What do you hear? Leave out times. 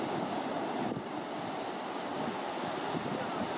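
Small waves breaking and washing up a sandy beach, with wind gusting on the microphone.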